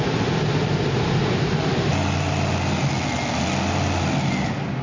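Heavy engine of a modified pulling tractor running at idle, a loud, steady low hum and rumble. About two seconds in the sound changes abruptly to a steadier low hum with more hiss, and it falls away near the end.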